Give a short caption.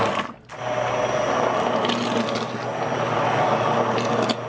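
Immersion hand blender running in a pot of hot cooked zucchini and potato soup, puréeing it smooth: a steady motor hum with churning liquid.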